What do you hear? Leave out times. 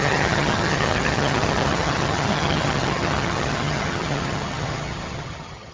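Steady wind blowing on an open grassy hillside, with heavy low rumble from the wind buffeting the microphone.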